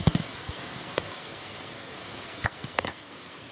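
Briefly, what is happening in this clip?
Green bamboo poles knocking and clacking as a bamboo railing is fitted together by hand: a scattering of short, sharp knocks.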